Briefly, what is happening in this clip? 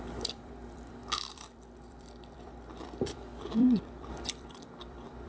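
Close-miked eating: crunchy bites and chewing of crispy fried milkfish (bangus), with a few sharp crunches spread through.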